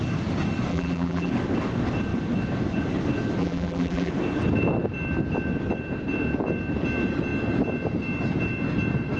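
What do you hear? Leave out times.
Freight locomotive horn sounding three blasts.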